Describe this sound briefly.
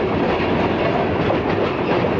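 Empty coal hopper train rolling past, its wheels clacking on the rail joints and the cars rattling, growing slowly louder.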